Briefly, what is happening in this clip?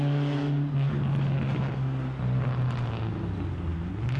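A car passing close by on a canyon road.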